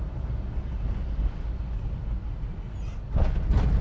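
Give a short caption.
Suzuki Carry Futura driving, heard from inside the cab: a steady low rumble of engine and road noise, with a few sharp knocks and rattles along the way.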